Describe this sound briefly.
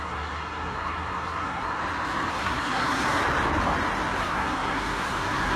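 Road traffic.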